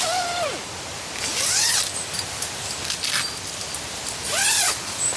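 A zipper being pulled in about four short strokes, each a quick rasp that sweeps up and down in pitch.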